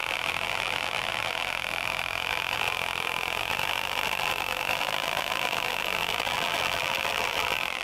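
Reciprocating saw cutting through a steel truck frame horn, heard faint and steady with a thin wavering whine, fading out near the end.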